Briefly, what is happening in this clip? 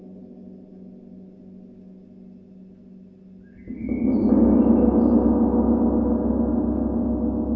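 Large gong ringing: a long tone fades away.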